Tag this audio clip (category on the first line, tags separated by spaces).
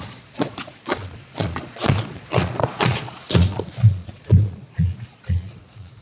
Sound effects > Human sounds and actions
angry forest leaves passing-by rustle walking